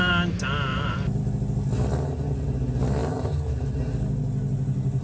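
A car engine running with a deep, pulsing note and a couple of brief revs, after a short wavering voice at the start.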